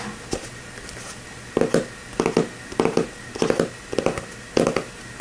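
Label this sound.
cardboard box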